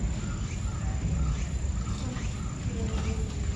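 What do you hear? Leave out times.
Outdoor ambience: a steady low rumble under a high, thin insect trill, with short bird-like chirps, faint distant voices and a couple of sharp clicks.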